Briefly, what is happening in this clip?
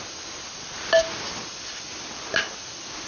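A wooden handle flipped end over end and caught in the hands.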